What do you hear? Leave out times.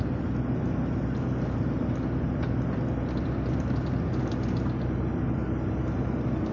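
Car engine and tyre road noise heard from inside the cabin while driving at a steady speed, a constant low hum over an even rush.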